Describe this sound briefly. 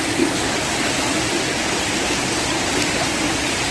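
Steady rush of flowing water.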